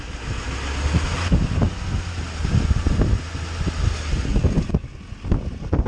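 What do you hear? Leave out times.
Duramax diesel pickup engine revving steadily while a tire spins in deep mud.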